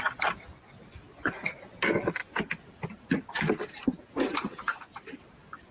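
Irregular clicks, knocks and rustles of a headset being handled and put on close to the microphone.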